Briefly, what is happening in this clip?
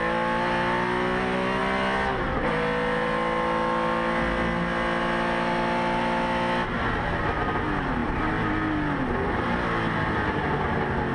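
Porsche 911 RSR's flat-six engine heard from the cockpit at racing speed, revving up through the gears with sharp drops in pitch at each upshift, and falling revs on downshifts into corners.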